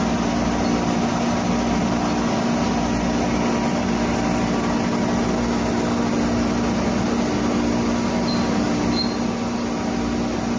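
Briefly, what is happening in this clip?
Gantry CNC router running as it mills: a steady whirring hiss with faint constant hums from the spindle and machine.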